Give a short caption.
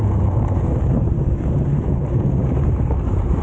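Wind rushing over the microphone on a Leaperkim Veteran Patton electric unicycle riding a dirt track, over the low rumble of its knobby tyre rolling on the dirt. The noise is steady.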